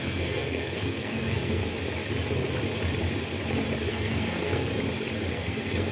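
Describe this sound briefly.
Water running from a tap into a bathtub as it fills, a steady, unchanging splashing flow.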